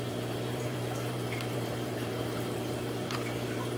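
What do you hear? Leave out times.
Reef aquarium's water pump running with a steady low hum, over the constant trickle and bubbling of circulating water.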